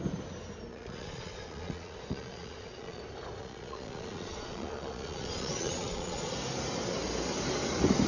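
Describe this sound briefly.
Turbocharged engine of a Nissan Patrol working under load, with a high turbo whistle that rises and falls.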